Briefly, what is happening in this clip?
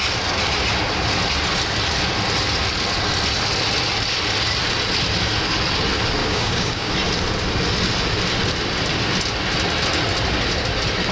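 Slow-moving freight train of tank cars and covered hopper cars rolling past, its wheels clicking steadily over the rail joints under a constant rumble.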